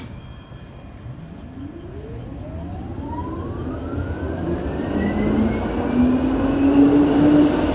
Sound effects > Vehicles
The sound of a tram passing. Recorded in Tampere on iPhone 13 with the Voice Memos app. The purpose of recording was to gather data from vehicles passing by for a binary sound classifier.
tram, Tampere, field-recording